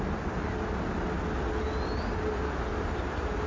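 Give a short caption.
Outdoor wetland ambience: a steady low rumble that grows louder.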